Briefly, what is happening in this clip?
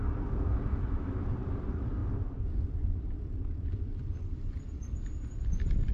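Wind buffeting the microphone of a bike-mounted camera while riding, a steady low rumble with tyre noise underneath.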